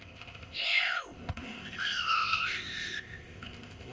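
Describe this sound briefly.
Sport motorcycle engines revving up and dropping back again and again while the bikes are ridden in stunts such as stoppies and wheelies. The rev sweeps come at irregular intervals.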